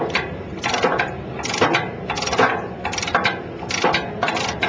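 Ratchet wrench clicking in repeated strokes, about one every 0.7 seconds, as it turns the adjusting screw that lowers a conveyor skirt liner.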